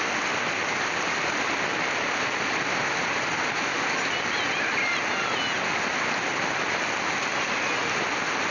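Heavy rain falling steadily on paving, with runoff pouring from a roof spout and splashing onto the ground, a loud, even hiss that does not let up.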